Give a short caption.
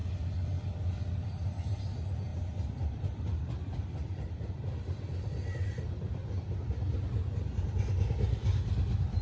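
Norfolk Southern freight train's cars rolling past close by.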